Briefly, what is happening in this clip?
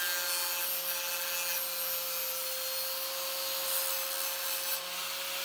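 Handheld angle grinder with an abrasive disc grinding the edge of a sheet-metal panel. It runs steadily with a high rasp over the motor's whine.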